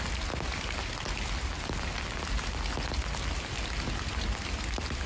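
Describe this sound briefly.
Steady rain falling, with many irregular sharp drop impacts ticking through it over a low rumble.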